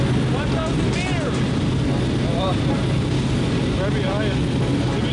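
Steady drone of a small skydiving aircraft's engine heard from inside the cabin, with short raised voices calling out over it a few times.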